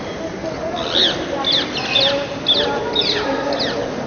Leonardo Square, Univeristy of Pavia, Italy - birds on the medieval towers
in front of the three medieval towers, also courtyard of the University, lots of different kind of birds make their nest in the holes of the tower. People passing by in the background.
27 October 2012, 15:30